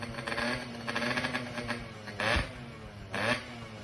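Yamaha RX King's two-stroke single-cylinder engine running on its stand, then revved sharply twice in quick succession, about two and three seconds in.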